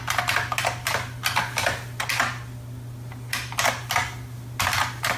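Typing on a computer keyboard: quick runs of keystrokes, with a pause of about a second midway before the typing resumes.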